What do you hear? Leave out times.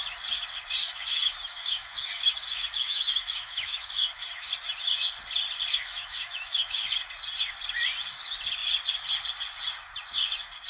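Birds chirping continuously: many short, high calls overlapping throughout.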